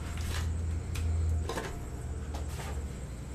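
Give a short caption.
Plastic wrapping on a Panini Prizm basketball retail box and its card packs being handled and torn open by hand: scattered sharp crinkles, crackles and tearing, with a steady low hum underneath.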